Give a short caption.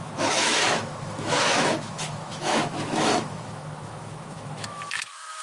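Wooden sand-casting flask handled by hand.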